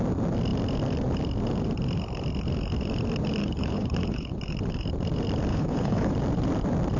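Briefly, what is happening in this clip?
Airflow rushing and buffeting over the onboard camera's microphone on a Multiplex Cularis model glider in flight. The rush is steady and loud, with a faint high whine that comes and goes.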